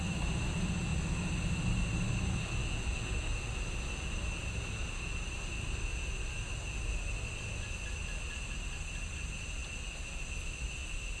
碧雲寺竹林生態池, Hsiao Liouciou Island - In the Park
In the Park, Sound of insects
Liouciou Township, Pingtung County, Taiwan, 1 November 2014